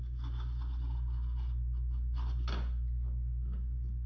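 Tail shaft housing of an NP208 transfer case scraping and rubbing against the case as it is turned and lowered to line up with the oil pump's ears, with a couple of light knocks near the middle. A steady low hum runs underneath throughout.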